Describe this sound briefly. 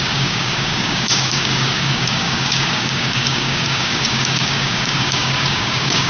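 Screwdriver working on the power-supply screws at the back of a steel computer case: scattered small metallic clicks and scrapes.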